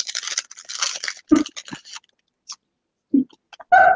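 Irregular crackling and crunching from snacks being handled and eaten close to the microphone, stopping about two seconds in.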